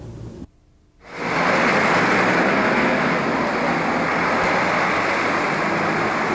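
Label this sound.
traffic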